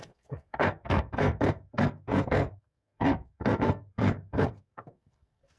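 A cordless tile vibrator pressed flat on a large ceramic wall tile, buzzing in short rapid bursts of about four a second, in two runs with a brief break. It is settling the tile into its adhesive bed.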